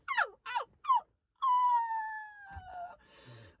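A dog whimpering: four short, high cries falling steeply in pitch in quick succession, then one long whine sliding slowly down, followed by a short hiss.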